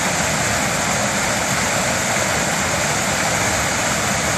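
Mountain stream rushing over rocks and spilling down small cascades, a steady, even rush of water.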